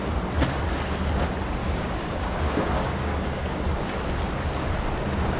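Calm sea water lapping and washing against shoreline rocks, a steady wash with a low rumble underneath and small splashes about half a second in and about two and a half seconds in.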